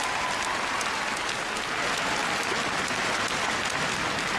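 Audience in an ice arena applauding, a steady patter of many hands with single sharp claps standing out.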